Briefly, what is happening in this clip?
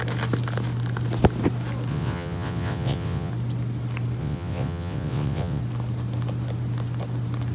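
Calico mother cat licking and chewing at her newborn kittens just after the birth: a stream of small wet clicks and crunches, over a steady low hum.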